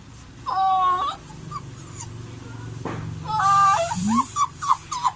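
A dog whining: two drawn-out high whines, the first about a second in and the second partway through, followed by a run of short whimpers.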